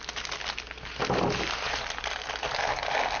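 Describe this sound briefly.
Crinkling of a diamond painting kit's plastic and paper packaging as it is handled: the bagged drill packets are put down and the rolled canvas is picked up and unwrapped.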